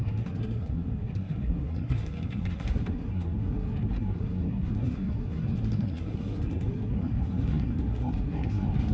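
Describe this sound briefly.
Isuzu Erga Mio (PDG-LR234J2) city bus's diesel engine running under way, its pitch climbing and dropping several times as the bus accelerates and changes gear.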